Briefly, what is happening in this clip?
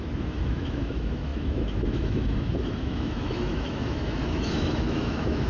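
Articulated city bus engine running as the bus pulls slowly through a turn, over steady street traffic noise.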